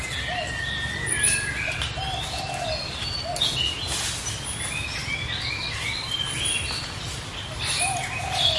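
Several birds chirping and calling, with short sweeping notes throughout and a few lower, shorter calls now and then, over a steady low rumble.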